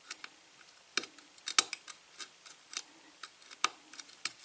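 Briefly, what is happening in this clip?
Irregular small metallic clicks and scratches of a lock pick working the pin stacks of a Sargent 5-pin lock cylinder, one pin at a time, with a tension wrench holding the plug; a few clicks stand out louder, and the lock stays shut.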